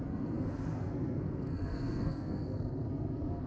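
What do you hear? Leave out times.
Wind and road noise on a riding cyclist's camera microphone: a steady low rumble, with a few brief hissing swells.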